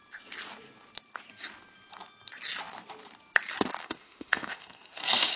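A tortoise biting and chewing soft plum flesh close to the microphone: irregular wet, crunchy bites, with the longest and loudest run of chewing near the end.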